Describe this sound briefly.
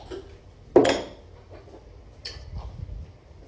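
Kitchen containers being handled and set down on pantry shelves.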